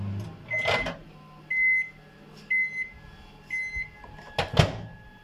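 Sharp microwave oven humming as it heats, then falling silent under half a second in as its countdown ends, followed by four high beeps about a second apart signalling that the cycle is done. Near the end a sharp click, the door being opened.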